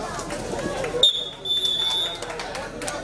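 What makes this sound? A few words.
whistle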